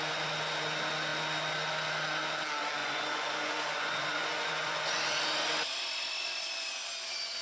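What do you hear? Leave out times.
Benchtop jointer running with a steady motor whine while a driftwood log is fed across its cutter head.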